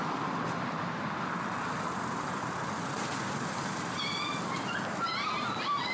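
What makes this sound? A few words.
puppy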